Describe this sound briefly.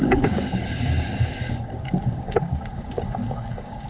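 Muffled underwater sound through a camera's waterproof housing.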